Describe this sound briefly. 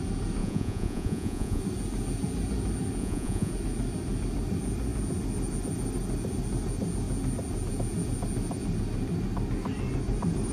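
RC F-4 Phantom model jet's turbine engine running with a high steady whine.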